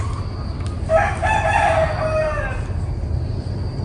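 A rooster crowing once, starting about a second in and lasting under two seconds, its pitch dropping at the end.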